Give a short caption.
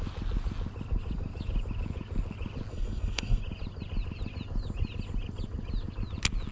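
A small engine running steadily with an even, fast pulse.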